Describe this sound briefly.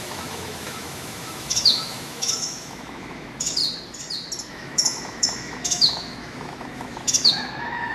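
Purple-banded sunbird calling.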